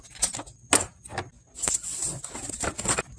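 Locking pliers clicking and knocking on a metal spring hose clamp at the radiator as the hose is worked off its neck, with a stretch of scraping and rustling about two seconds in.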